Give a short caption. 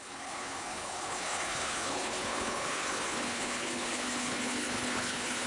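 Jigsaw cutting through plywood, its motor running steadily with a buzzing, shifting whine.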